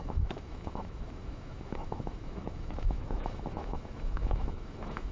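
Footsteps crunching and rustling through fallen leaf litter, an irregular run of short crackles, with one sharper crack near the end.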